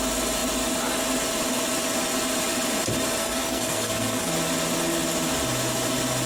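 Milling machine running with a steady motor hum, its end mill spinning just above the work. There is a single click about two and a half seconds in, and a lower hum that shifts pitch a few times in the second half.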